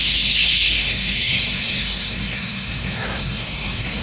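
A cicada buzzing in a steady, hissing drone, the distress buzz of a cicada caught and batted by a cat. It is loudest at first, eases over the first couple of seconds and carries on more weakly.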